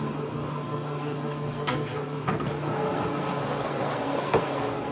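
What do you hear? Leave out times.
Kempo twin-gear juicer running on carrots: a steady motor hum with a few sharp knocks as the carrots are pushed into the feed chute and crushed.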